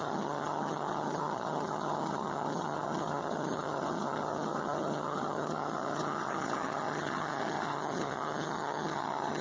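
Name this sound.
lawn mower engine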